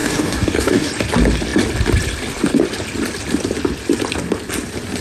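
Water poured from a plastic jerrycan into a basin, splashing unevenly.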